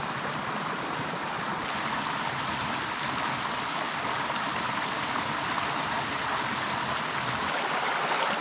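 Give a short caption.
A little stream running and babbling over rocks under the snowbanks.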